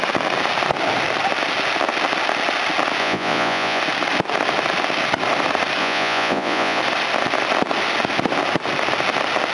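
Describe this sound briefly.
Aerial fireworks going off in a dense, continuous barrage.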